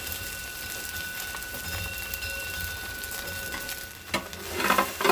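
Battered dureup (angelica tree shoots) frying in oil in a pan, a soft steady sizzle. Near the end a few knocks and scrapes come from the spatula against the pan.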